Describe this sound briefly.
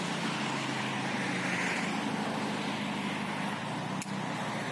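Ferrari Roma's 3.9-litre twin-turbo V8 running at a low, steady idle while the car creeps along at walking pace.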